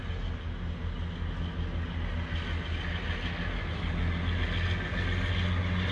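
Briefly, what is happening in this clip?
Class 52 'Western' diesel-hydraulic locomotive D1040 pulling away under power and passing close by, its engines running with a whine that rises and falls as it goes past. After it has passed, the engine sound fades and the coaches' wheels clatter in a rapid clickety-clack over the rail joints.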